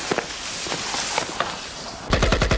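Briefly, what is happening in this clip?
Rifle gunfire: a rushing hiss.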